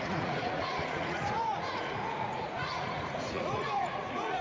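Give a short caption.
Live basketball game sound on a hardwood court: many short sneaker squeaks and the thump of the ball being dribbled, over a steady background of arena voices.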